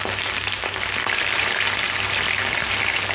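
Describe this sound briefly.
Chicken drumsticks frying in hot oil in a pan.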